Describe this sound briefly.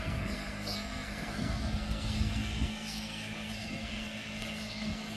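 Outdoor street ambience heard while walking.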